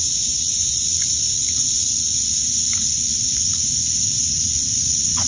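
Steady high-pitched insect drone over a low rumbling background noise, with a few faint cracks as cooked rock crab shell is pulled apart by hand.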